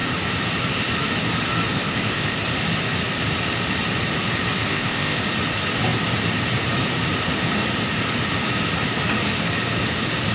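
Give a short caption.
Backhoe loader's diesel engine running at a steady throttle as it works, an unbroken drone with a few steady high whines.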